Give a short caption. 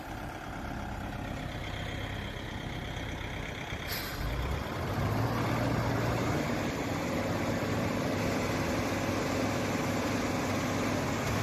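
Diesel engines of a Kubota tractor and a loaded tipper truck running hard as they work to pull the truck out of soft ground.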